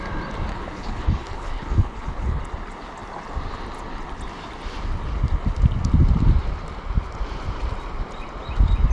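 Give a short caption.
Wind buffeting the microphone on an open boat, with water lapping against the hull.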